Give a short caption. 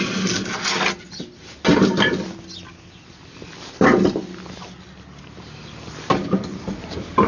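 Kitchen utensils and cookware being handled.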